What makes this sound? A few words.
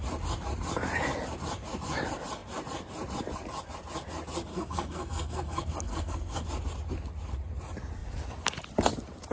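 hand saw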